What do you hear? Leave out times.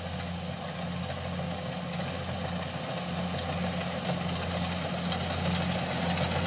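Kubota DC-70 crawler combine harvester running steadily as it cuts rice: a constant low diesel engine hum under a dense wash of machine noise from the header and threshing works.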